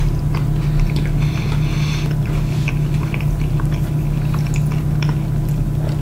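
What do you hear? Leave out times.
A man chewing a mouthful of pineapple-jalapeño pizza with a crispy crust.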